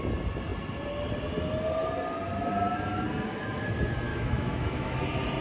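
Queensland Rail electric suburban multiple-unit train pulling away, its traction motors giving a whine of several tones that rise in pitch as it gathers speed, over a steady rumble of wheels on the rails.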